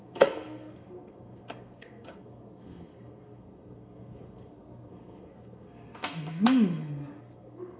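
Snow crab shell snapping sharply as it is peeled by hand, then a few light clicks of shell being picked. About six and a half seconds in, a cluster of bite and eating noises with a short hummed 'mm' that rises and falls in pitch.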